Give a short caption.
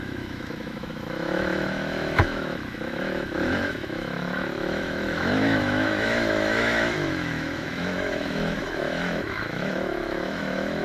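Off-road motorcycle engine revving up and down with the throttle as the bike rides a rough dirt trail.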